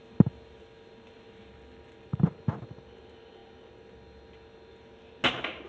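Small non-stick appachatti (palappam pan) knocking against the gas stove's metal pan support as it is swirled: a single knock, then three quick knocks about two and a half seconds in. Near the end comes a louder metal clatter with some ringing as the pan is set back down on the burner.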